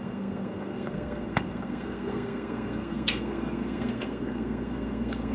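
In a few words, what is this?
camera handling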